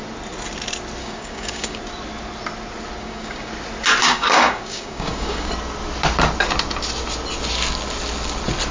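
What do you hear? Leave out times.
Kitchen handling sounds: a paper package opened and handled on a countertop, rustling in short bursts, with scattered clicks and knocks of things set down.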